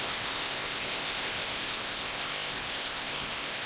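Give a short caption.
Analog TV static.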